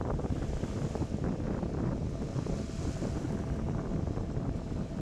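Wind buffeting the microphone in a steady low rumble, with small lake waves washing onto the shore.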